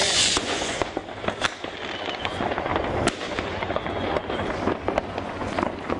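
Fireworks and firecrackers going off all around, many overlapping bangs and cracks at irregular intervals. A loud hiss in the first half-second.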